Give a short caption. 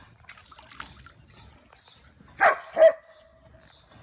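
A dog barking in short, sharp bursts.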